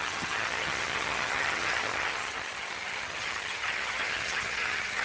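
A lecture audience applauding steadily to welcome a speaker.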